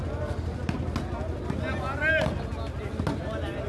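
Sharp slaps of hands striking a volleyball during a rally, four hits, with a player's shout near the middle over steady background crowd noise.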